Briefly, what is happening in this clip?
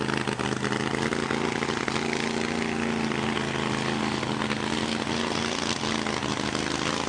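Top alcohol funny car's supercharged, alcohol-burning V8 running at a steady idle, its pitch dipping briefly and coming back up a few times.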